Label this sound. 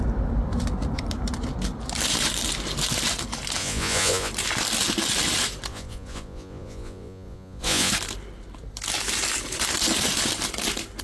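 plastic packets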